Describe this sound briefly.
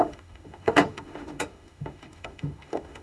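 Hands handling a plastic takeaway soup container and its lid: irregular clicks, taps and light knocks of plastic while someone works out how to open it.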